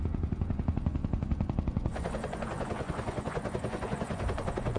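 Helicopter flying, its rotor chopping in a fast, even beat. A high whine and hiss come in about two seconds in.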